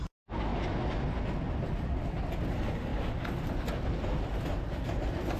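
Darjeeling Himalayan Railway toy train coach running, heard from inside by an open window: a steady loud rumble and rattle of the wheels on the narrow-gauge track, with scattered faint ticks. The sound cuts out completely for a moment just after the start.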